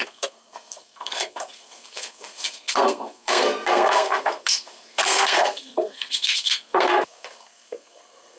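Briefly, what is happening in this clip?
Plywood block, steel square and pencil handled on a workbench: a string of light knocks and clicks as the pieces are set down and moved.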